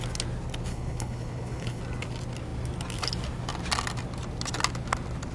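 Scattered light plastic clicks and crackles from a clear plastic clamshell bulb package being handled and opened, over a steady low hum.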